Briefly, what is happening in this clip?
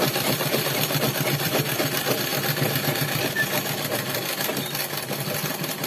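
Sewing machine stitching continuously through fabric, a fast run of needle strokes over a steady hum.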